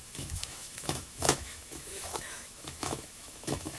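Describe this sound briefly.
Plush toys being handled and set down on a carpet: a string of soft, irregular taps and rustles, about eight in all.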